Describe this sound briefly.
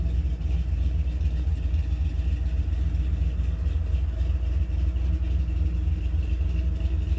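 The 1955 GMC pickup's hot-rodded V8 idling steadily, low and even.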